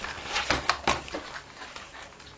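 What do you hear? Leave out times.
Moulded plastic cupboard door panels knocking and clicking as the top door section is pressed onto its connector: a scatter of short knocks and snaps.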